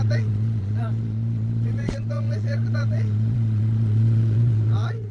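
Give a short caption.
Honda Civic engine with a loud aftermarket Cherry Bomb–type muffler, heard inside the cabin.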